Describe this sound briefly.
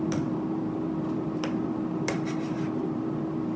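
Metal spatula scraping and tapping on a metal sheet pan as half-cooked beef patties are flipped: a few separate clicks and short scrapes. Under it runs a steady low hum.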